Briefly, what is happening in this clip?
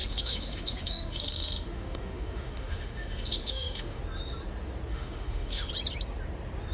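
European goldfinch singing in quick, high, twittering phrases, repeated several times with short pauses between them, over a steady low rumble.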